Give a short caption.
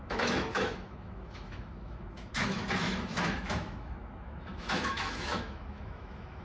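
Metal baking sheets being slid into an oven, with the oven door and racks clanking.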